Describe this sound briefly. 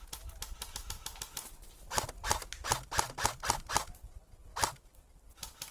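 Airsoft guns firing as strings of sharp clicking shots.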